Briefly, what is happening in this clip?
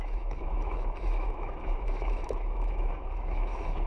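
Off-road motorcycle riding on a dirt track, engine and wind noise on the bike-mounted camera with a strong low rumble, while the knobby tyres rattle over gravel and splash through shallow water.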